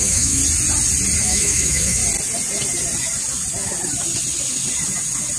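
Steady background hiss with a low hum underneath that stops about two seconds in.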